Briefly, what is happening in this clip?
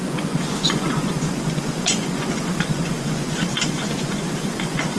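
Small metal clinks and ticks of cylinder head bolts and washers being picked from a parts tray and threaded on by hand onto an 80cc motorized bicycle engine's cylinder head.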